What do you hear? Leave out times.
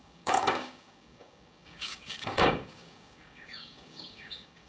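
Large kitchen knife cutting through a head of cabbage and slicing carrots on a plastic cutting board: crisp crunching and tearing of the cabbage.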